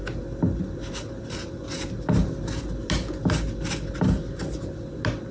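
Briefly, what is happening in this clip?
Flat-blade screwdriver turning the plastic carbon-brush cap on a Makita 6347D cordless drill's motor housing, screwing it back in over a fresh brush: about ten sharp clicks and scrapes at uneven spacing.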